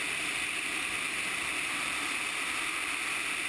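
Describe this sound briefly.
Steady rush of airflow over an RC scale ASH 25 sailplane and its onboard camera while on aerotow.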